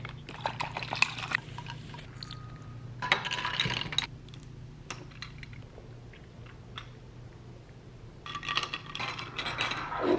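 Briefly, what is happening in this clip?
Kitchen drink-making sounds: water poured into a glass over ice, with glass clinks and knocks in several bursts over a low steady hum.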